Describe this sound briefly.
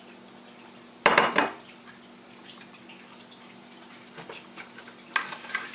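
Fried chicken pieces tipped from a plate into a pot of sauce.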